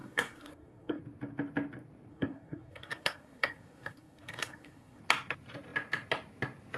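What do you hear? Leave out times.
Keycaps being pressed down onto the linear cream switches of a bamboo-cased 60% mechanical keyboard: a long run of sharp, irregular clicks and taps.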